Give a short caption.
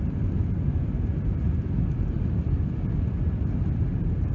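Jet airliner's engines spooling up to takeoff thrust, heard inside the cabin.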